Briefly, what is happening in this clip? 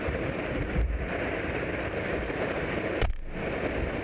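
Whitewater pouring over a river weir, a steady loud rush of water close to the microphone.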